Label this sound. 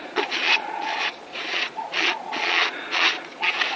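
scraping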